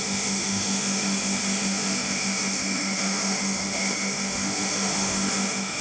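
Double-spindle CNC wood lathe running, turning two wooden blanks as its four-blade carriage works along them: a steady hiss of cutting over a rapidly pulsing motor hum.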